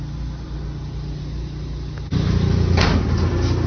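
A steady low mechanical hum. About two and a quarter seconds in it steps up suddenly to a louder, rougher low rumble, with a brief hiss shortly after.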